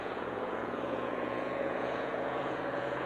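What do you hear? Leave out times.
Diesel engine of a farm stock pulling tractor running hard under full load as it drags a weight-transfer sled, growing louder as it comes closer, with a faint steady whine over the engine noise.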